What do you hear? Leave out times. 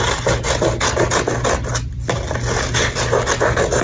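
Scissors snipping through sheets of painted paper: a long run of quick, small cuts with the paper rustling in the hand, broken by a few brief pauses.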